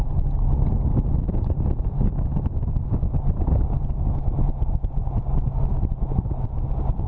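Wind buffeting the microphone of a camera outside the window of a moving car at highway speed, a steady loud rushing rumble with road noise underneath.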